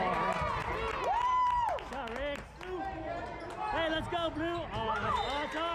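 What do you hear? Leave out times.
Basketball dribbling and bouncing on a hardwood gym floor during play, amid players and spectators shouting and calling out.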